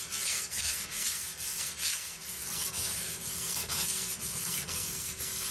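Hand sanding a metal pinball lockbar with 80-grit sandpaper wrapped on a pad: rapid back-and-forth rasping strokes, about two a second, regraining the bar's finish. The strokes stop right at the end.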